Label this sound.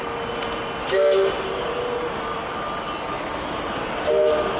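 tram horn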